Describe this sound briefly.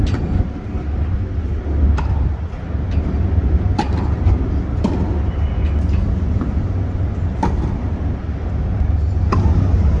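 Tennis rally.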